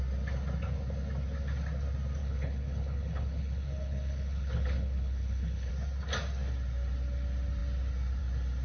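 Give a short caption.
Hitachi ZaXis 110 excavator's diesel engine running steadily with a low rumble.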